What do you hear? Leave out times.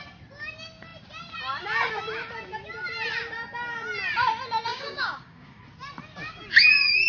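Children's high voices calling and chattering as they play.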